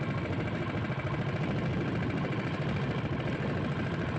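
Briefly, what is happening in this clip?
Small outrigger fishing boat's engine running steadily, a loud, even drone.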